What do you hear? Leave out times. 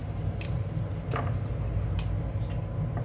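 Hand whisk beating batter in a plastic bowl: rapid, continuous tapping and scraping of the whisk against the bowl.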